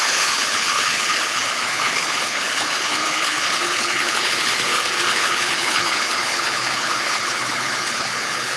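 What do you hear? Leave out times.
Triang or Lima model railway trains running on the layout: a steady whirr of small electric motors and the rumble and clatter of wagon wheels on the track.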